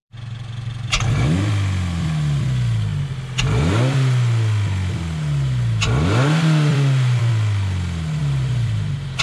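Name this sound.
car engine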